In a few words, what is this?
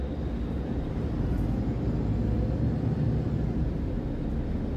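bus engine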